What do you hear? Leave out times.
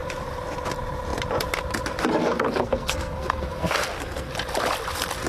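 Boat motor running steadily with a constant hum, with scattered knocks and clatter of gear in the boat.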